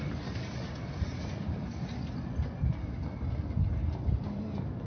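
Footsteps on a paved street, a few soft thuds over a steady hum of street noise.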